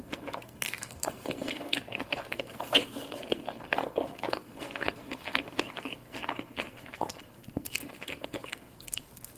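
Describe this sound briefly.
Close-miked eating.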